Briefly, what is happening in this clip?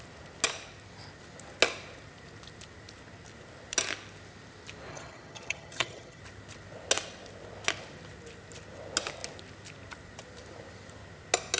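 A metal serving spoon clinking against a ceramic bowl as chopped fruit dressed in mayonnaise is tossed and stirred.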